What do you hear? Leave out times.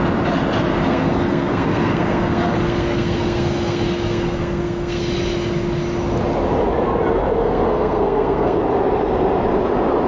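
R46 subway train pulling out and rumbling away into the tunnel, with a steady hum.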